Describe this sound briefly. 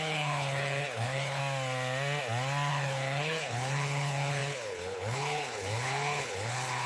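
Two-stroke chainsaw at full throttle cutting through the trunk of a standing tree.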